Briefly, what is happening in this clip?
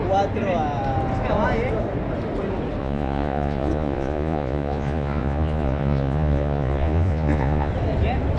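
Busy city-street ambience: passers-by talking nearby over a steady low rumble of road traffic.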